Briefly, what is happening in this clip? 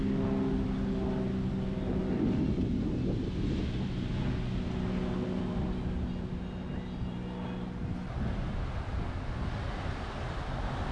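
An airplane flying over.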